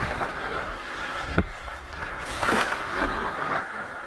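Small sea waves washing on the shore, with wind on the microphone, the noise swelling and ebbing. A single sharp click about one and a half seconds in.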